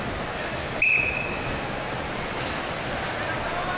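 Wrestling referee's whistle blown once, a short shrill blast about a second in, signalling the start of the next period of the bout, over a low arena crowd murmur.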